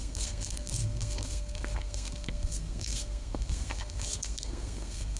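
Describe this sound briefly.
Long fingernails tapping and scratching on a hard floor.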